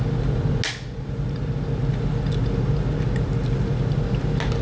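Steady low background hum with one sharp click about a second in and a fainter click near the end.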